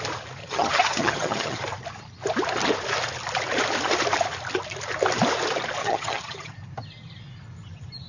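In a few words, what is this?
splashing water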